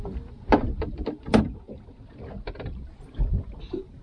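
Scattered knocks and clicks from a fishing rod and tackle being handled on the deck and gunwale of a small fiberglass boat, the loudest knock about one and a half seconds in, over a steady low rumble of wind and water.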